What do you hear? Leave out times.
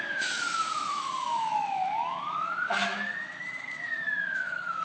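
Fire engine siren sounding a steady wail: a quick rise in pitch.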